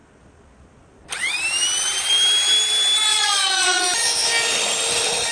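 Compact handheld trim router cutting into a cypress block: the motor whine sweeps up quickly to a steady high pitch, then drops lower as the bit bites into the wood, with a rough chip-cutting noise under it. It stops suddenly near the end.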